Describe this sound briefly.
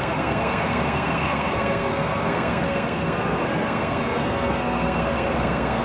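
Jet engines of an Airbus A319-132 on final approach to land: a steady rumble and hiss with faint whining tones.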